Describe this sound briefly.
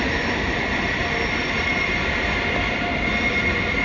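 Siemens Velaro TR high-speed electric train running slowly through station tracks with a steady high-pitched squeal over a low rumble.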